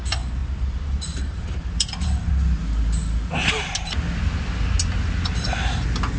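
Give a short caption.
Scattered light metallic clicks and clinks of tools and parts being handled against an engine, over a low steady rumble.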